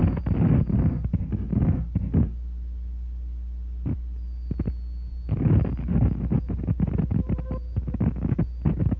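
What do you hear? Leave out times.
Experimental tape collage of radio and found-sound material: dense, irregular bursts of distorted noise, strongest in the low range, over a steady low electrical hum.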